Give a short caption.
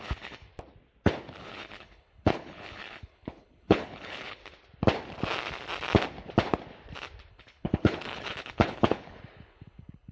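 Consumer fireworks battery (cake) firing a rapid series of shots. Sharp launch bangs and aerial bursts follow one another with crackling between them.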